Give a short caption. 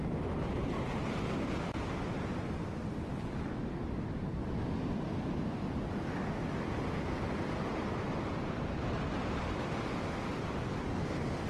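Ocean surf breaking and washing in over the shore in a continuous rush of foaming waves.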